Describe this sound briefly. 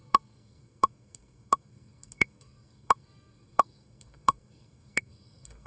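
Roland SP-404MKII's metronome clicking steadily while the TR-REC step sequencer runs, at about 87 beats a minute, with a higher, accented click on every fourth beat marking the bar.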